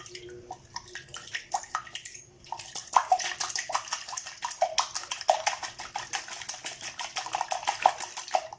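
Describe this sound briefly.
Red silicone-coated balloon whisk beating egg wash (egg, a drop of milk and caramel) in a white ceramic bowl: rapid, wet clicking strokes against the bowl.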